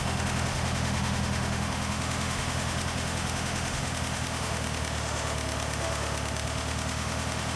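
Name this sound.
tractor engine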